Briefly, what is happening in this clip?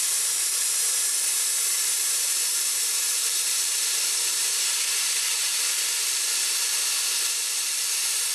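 Eastwood VersaCut plasma cutter cutting through a thick steel beam at full power: a steady, loud hiss of the compressed-air arc blowing molten metal through the cut. It starts abruptly as the torch fires and holds level throughout.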